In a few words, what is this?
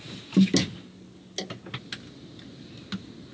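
pouring water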